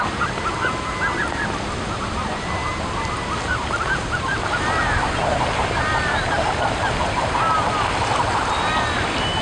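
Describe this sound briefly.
Common eiders, hens with ducklings, calling faintly: short repeated calls that come in small bunches.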